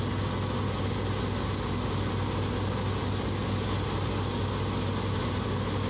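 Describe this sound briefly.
Diesel engine of a 2004 Morbark 1300A tub grinder running steadily at a constant speed, with a strong low hum under the engine noise.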